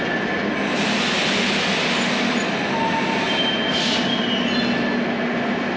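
Tashkent Metro train of blue Soviet-built cars running alongside the platform, a loud steady rumble and hiss. A brief high wheel squeal comes about three to four seconds in.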